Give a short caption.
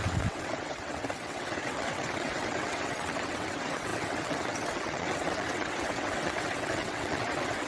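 Steady rain falling on wet ground, an even hiss. A few brief low rumbles come through it.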